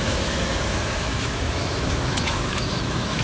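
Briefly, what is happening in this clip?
Ford F-250 pickup's engine idling, a steady low rumble.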